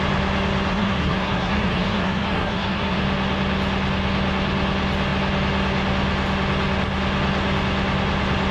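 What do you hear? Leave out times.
Crane truck's engine idling steadily.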